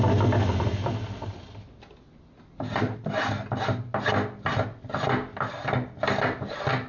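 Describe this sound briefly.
Cast-metal meat grinder crushing popping-candy chocolate: a continuous grinding and rasping that pulses steadily.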